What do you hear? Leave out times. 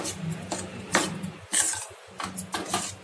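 Perforated steel spatula stirring wet vegetable bhaji in a stainless steel kadai.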